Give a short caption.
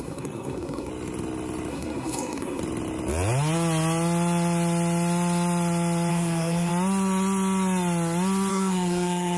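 Petrol chainsaw bucking a log: a quick rev from idle.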